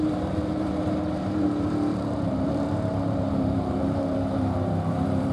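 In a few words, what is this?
truck engine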